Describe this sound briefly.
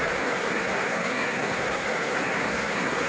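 Heavy tropical downpour pouring onto pavement and puddles: a loud, steady rush of rain.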